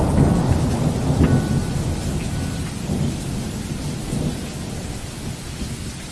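Rain and thunderstorm ambience: steady rain hiss over a low rolling thunder rumble, fading out gradually. A brief high ringing tone sounds about a second in.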